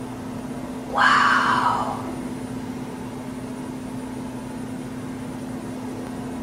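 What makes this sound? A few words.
room tone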